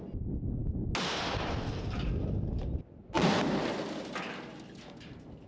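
Oxy-acetylene combustion cannon going off: a sudden loud boom with a rush of noise about a second in, then a second, sharper and louder boom about three and a half seconds in that fades away.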